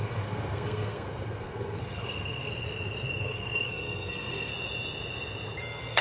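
Intermodal freight train's cars rolling away on the rails: a steady low rumble with high, steady wheel squeal coming in about halfway. Just before the end a scanner radio cuts in loudly with the start of a trackside defect detector's broadcast.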